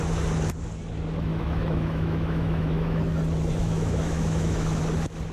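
The tour boat's outboard motor runs steadily at speed, a constant hum under loud rushing wind and water noise. The rushing noise briefly drops twice, about half a second in and near the end.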